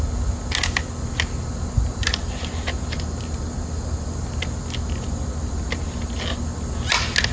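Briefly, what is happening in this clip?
Legacy 1000 break-barrel air rifle being cocked and reloaded: a scattering of sharp mechanical clicks and snaps.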